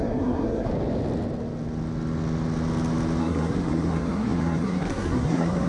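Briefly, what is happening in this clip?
Motorcycle engine running at a steady cruising speed, its even engine note holding one pitch, under constant wind rush on the bike-mounted microphone.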